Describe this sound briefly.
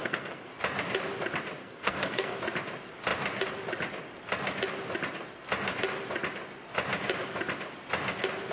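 NBL-4800F fully automatic flat face mask machine running.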